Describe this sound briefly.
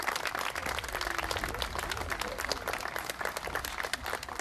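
Crowd of wedding guests applauding: many hands clapping together in a steady, even patter.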